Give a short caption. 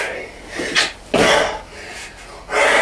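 A man's heavy, forceful breathing under exertion during a bodyweight exercise.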